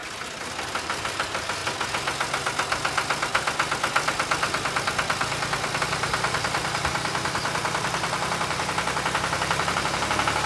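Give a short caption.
Tractor engine chugging steadily with a fast, even knocking pulse.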